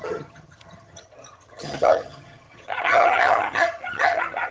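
Dogs barking and whining: one sharp bark about two seconds in, then a run of high whines and yips lasting over a second.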